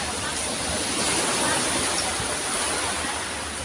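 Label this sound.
surf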